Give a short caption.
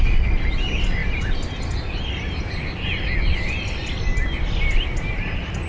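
Many small birds chirping without a break, a dense chorus of short, high calls, with a low rumble underneath.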